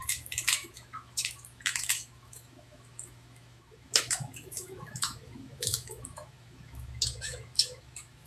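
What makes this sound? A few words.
chewing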